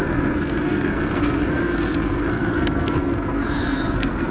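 Motorboat engine running steadily while the boat is under way, a constant drone with a low rumble beneath it.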